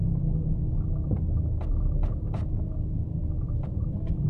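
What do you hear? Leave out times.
Ironing by hand: a low, uneven rubbing as an electric iron is pushed over cloth on the ironing board, with scattered light clicks and taps.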